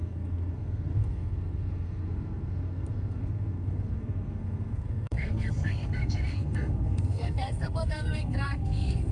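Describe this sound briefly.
Steady low rumble of a car driving at highway speed, heard from inside the cabin: engine and tyre noise on the road.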